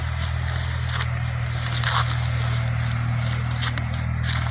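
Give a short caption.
A dog chewing and tearing at a monkey carcass: irregular clicks and tearing noises.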